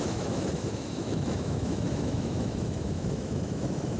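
Loud, steady wind buffeting on the camera microphone while travelling along a road on a moving vehicle.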